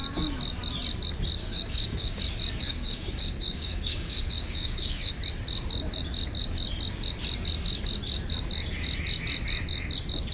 金龍湖, Xizhi Dist., New Taipei City - at the lakes
Bird calls, Morning at the lakes, Insect sounds, Aircraft flying through, Many elderly people
Binaural recordings, Sony PCM D50